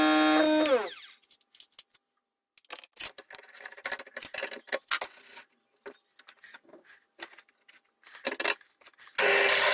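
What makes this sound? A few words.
drill press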